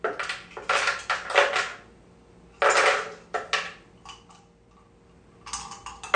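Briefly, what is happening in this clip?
Ice cubes clattering into a Vitamix blender's plastic jar as they are tipped in from a stainless steel pitcher, in three separate rattling spells.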